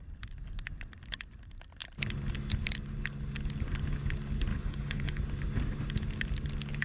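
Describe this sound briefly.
Outboard motor of a small skiff running under way, with rain and wind spattering the camera and many sharp drop clicks.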